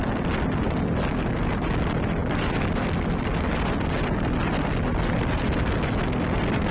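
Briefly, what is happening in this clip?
Motorcycle engine running at a steady cruising speed with an even, unchanging pitch, mixed with wind buffeting the on-board microphone.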